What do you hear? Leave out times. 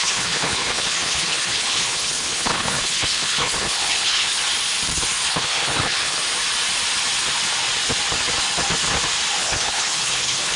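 Oxy-fuel cutting torch hissing steadily as it cuts through cast steel.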